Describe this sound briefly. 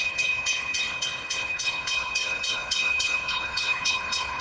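Railway level-crossing warning bell ringing, with rapid, evenly spaced strikes that warn of an approaching train.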